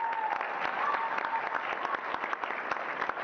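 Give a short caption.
An audience clapping in applause at the close of a talk.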